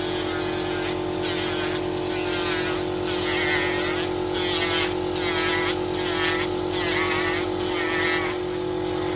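Electric pedicure drill running at a steady whine, its pointed sanding cap grinding down callus over a corn on the sole of the foot. From about one and a half seconds in until about eight and a half seconds in there are repeated short scratchy passes, several each second, as the cap is worked against the hard skin.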